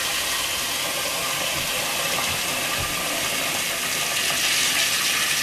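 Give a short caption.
Wall-mounted pot-filler faucet running a stream of cold water into a stainless steel stock pot of bones and vegetables, a steady splashing hiss as the pot fills.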